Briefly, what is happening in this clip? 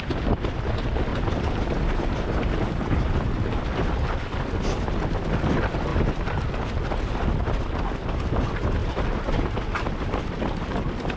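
Heavy wind noise buffeting the microphone: a loud, dense, steady rumble, with faint irregular knocks through it.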